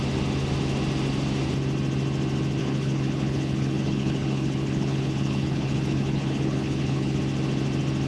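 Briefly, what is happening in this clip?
Robinson R44 helicopter in flight, heard from inside the cockpit: the piston engine and rotor drone steadily with a slow low throb from the rotor.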